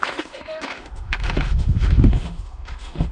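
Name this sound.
footsteps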